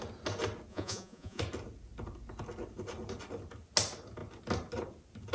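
Phillips screwdriver backing out a screw that holds a drawer rail inside a particleboard drawer: faint, irregular small clicks and scrapes, with one sharper click about four seconds in.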